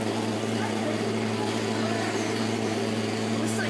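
Steady drone of a mosquito fogging machine spraying against dengue mosquitoes, an even engine hum.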